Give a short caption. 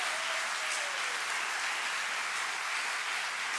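A theatre audience applauding steadily, many people clapping at once.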